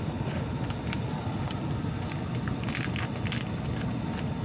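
Steady hiss with scattered sharp crackles from a pot of fish sinigang cooking over the fire, the crackles bunching together a little after halfway.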